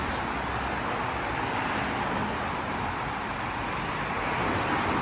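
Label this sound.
traffic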